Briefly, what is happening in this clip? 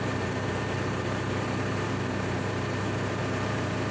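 Engine-driven hydraulic power unit running steadily under load, driving a pipe-bursting puller that is drawing a new sewer pipe through the old line, with a few faint clicks.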